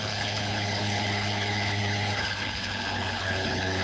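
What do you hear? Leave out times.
80cc motorized bicycle engine running under way at a steady cruising speed, its pitch creeping slowly upward.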